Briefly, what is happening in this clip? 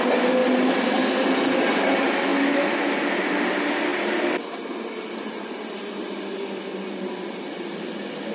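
ÖBB S-Bahn electric multiple unit (class 4020) moving along a platform with its traction motors whining over the rumble of the wheels.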